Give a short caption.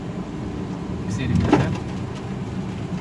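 Inside the cabin of a small petrol car driving on a rain-wet road: a steady running noise of engine and road.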